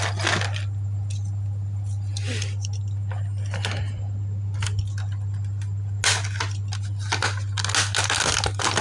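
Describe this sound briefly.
Steady low hum under intermittent crackling and rustling.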